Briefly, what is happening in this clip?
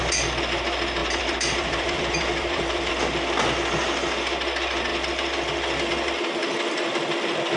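Metal lathe running steadily, its chuck spinning a large cylindrical metal workpiece while the tool cuts it, with a constant hum and scattered light ticks.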